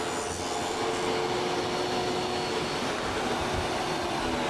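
Table saw with a single blade running and cutting a shallow groove along a plywood board, a steady whine with the rasp of the blade in the wood.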